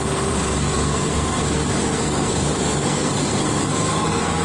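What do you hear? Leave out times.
Twin Yamaha 250 hp outboard motors running at speed on a speedboat.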